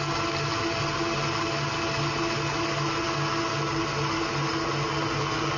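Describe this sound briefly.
Electric stand mixer running steadily, its beater churning creamed butter, sugar and a just-added egg in a steel bowl.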